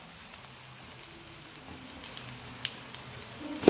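Mashed cassava frying in a pan, a faint steady sizzle with small scattered crackles. Just before the end a spatula knocks sharply against the pan as stirring starts.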